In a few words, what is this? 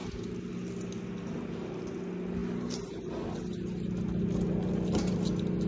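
keys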